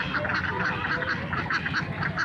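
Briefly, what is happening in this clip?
A flock of domestic ducks quacking, many short quacks overlapping in quick succession.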